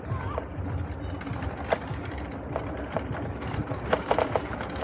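E-bike riding over a paved path: a steady low rumble of tyres and wind on the microphone, with irregular clacks and rattles from the bike jolting over the path's bumps and joints. The clacks come quicker about four seconds in.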